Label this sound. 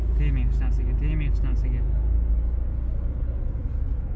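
car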